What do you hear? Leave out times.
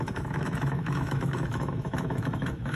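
Wheels of a rolling cooler rattling over hard dirt and gravel as it is pulled.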